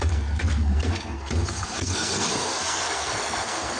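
A few sharp knocks in the first second and a half, then from about two seconds in a steady hiss as a damaged 6S lithium-polymer drone battery vents smoke and gas.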